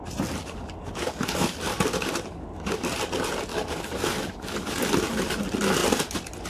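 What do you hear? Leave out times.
Plastic shopping bag rustling and crinkling as clothes are pulled out and handled.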